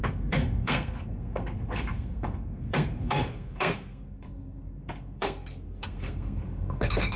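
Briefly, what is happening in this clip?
Irregular sharp knocks and clinks of hand tools and metal parts being handled while a motorcycle's front end and steering head are taken apart. They come at uneven intervals.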